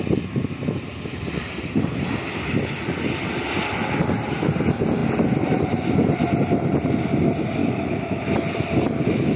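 Turbofan engines of an Airbus Beluga XL running as the aircraft rolls out and slows after landing, a steady jet rush with a faint whine in the second half. Gusty wind rumbles on the microphone throughout.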